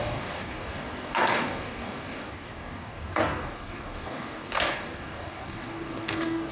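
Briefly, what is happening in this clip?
Metal tongs and hot coals clanking against a cast-iron charcoal iron and wood stove top as glowing coals are loaded into the iron.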